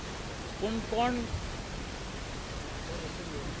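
Steady hiss of background noise throughout, with a brief burst of a man's voice about a second in and a fainter murmur near the end.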